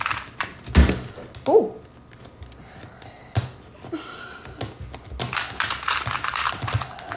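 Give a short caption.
Plastic pieces of a 4x4 puzzle cube clicking and clacking as it is handled.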